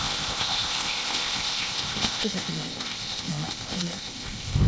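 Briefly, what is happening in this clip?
Trout sizzling steadily as they fry in hot oil in a skillet, with metal cooking utensils clicking and scraping against the pan now and then as the fish are turned.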